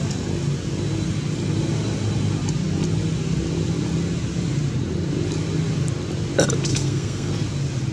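Steady low rumble with no clear source, with a single sharp click about six and a half seconds in.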